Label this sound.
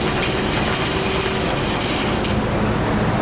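welding arc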